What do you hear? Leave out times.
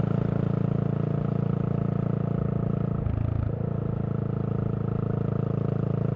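Yamaha SR400's air-cooled single-cylinder four-stroke running under way through a Goods tapered-cone slip-on muffler.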